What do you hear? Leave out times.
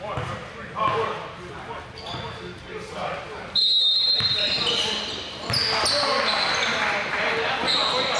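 Indoor basketball court sounds.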